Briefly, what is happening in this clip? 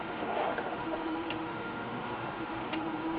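Soldering iron tip and desoldering braid working over the solder pads of a circuit board, clearing the capacitor mounting holes: faint irregular ticks and light taps.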